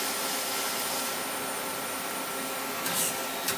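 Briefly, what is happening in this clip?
Okuma Crown 762SBB CNC turning center running with a steady mechanical hum and a few steady tones.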